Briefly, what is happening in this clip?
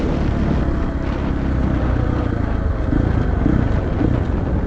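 2023 KTM 450 XCF's single-cylinder four-stroke engine running while the bike rides along at a steady pace, with tire and road noise underneath.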